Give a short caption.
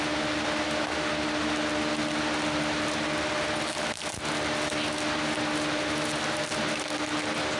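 Steady hum and hiss of an electric fan.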